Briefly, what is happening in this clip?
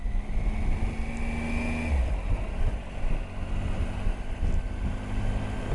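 Adventure motorcycle engine running at low speed on a rough track, with tyre and wind noise.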